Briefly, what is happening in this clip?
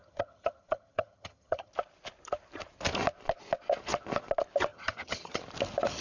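Wooden pestle pounding in a wooden mortar.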